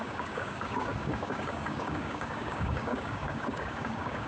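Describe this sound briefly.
A wooden stick stirring sugar and water in a plastic bucket: liquid sloshing, with irregular light knocks and clicks of the stick against the bucket.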